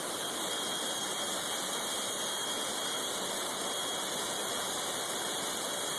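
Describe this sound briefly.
Jet-powered hearse's turbine engine running with a loud, steady rush, swelling slightly.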